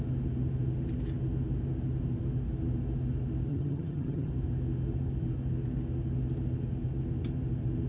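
ATR-42 twin turboprop engines and propellers running steadily at low power as the aircraft taxis, heard from inside the cabin as a constant deep drone with a strong low hum. A couple of faint clicks sound about half a second in and near the end.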